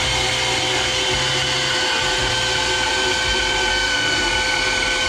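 Bandsaw and a dust-extraction fan running steadily: a constant whine with a few fixed tones over an even hiss.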